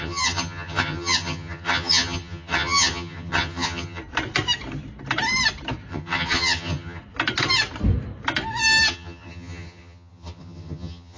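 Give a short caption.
Hydraulic floor jack being pumped by its long handle to lift a car.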